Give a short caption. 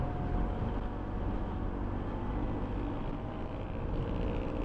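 Kymco KRV 180 scooter's single-cylinder engine running under way.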